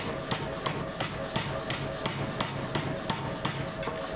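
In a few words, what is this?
power hammer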